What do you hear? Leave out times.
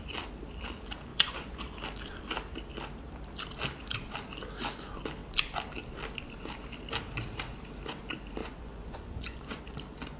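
A person chewing and crunching crisp raw vegetables close to the microphone, with irregular bites and wet chewing throughout.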